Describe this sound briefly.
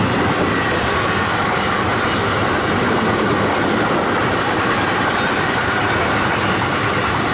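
Long freight train of red double-deck car-carrier wagons rolling past close by.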